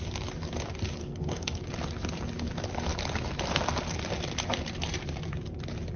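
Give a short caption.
Thin crinkly wrapping being unfolded and smoothed flat by hand: an irregular run of crinkling and rustling.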